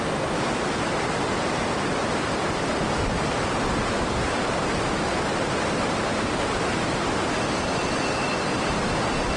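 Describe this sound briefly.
A loud, steady rushing noise that never lets up.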